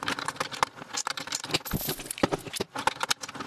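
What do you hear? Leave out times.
Royal Sovereign FS-500 electric coin sorter's motor running with a steady hum while coins and metal rattle and click continuously at its jammed penny slot.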